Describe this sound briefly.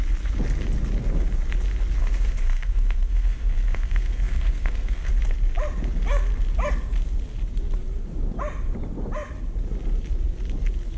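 Border collie barking many times in quick short yelps while running alongside a moving bicycle, over a steady rumble of wind on the microphone and tyres on a gravel path.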